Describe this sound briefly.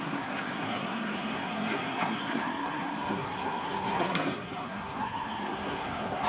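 John Deere tracked excavator working: diesel engine and hydraulics running steadily with a whine, and clanks and knocks now and then as it digs and moves dirt.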